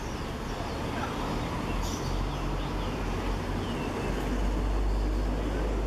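Steady low rumble of a moving road vehicle, growing a little louder about three and a half to four and a half seconds in.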